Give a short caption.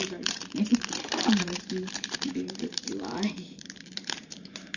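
Crinkling of a baseball card pack wrapper, handled and torn open, as a rapid run of small crackles and rips.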